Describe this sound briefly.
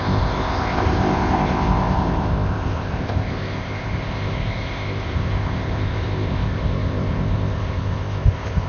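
Urban street background: road traffic going by.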